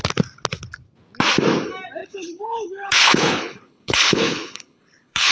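Small-arms gunfire in a firefight. Single shots come about a second apart, each trailing off in a long echo, and a quick cluster of shots follows near the end.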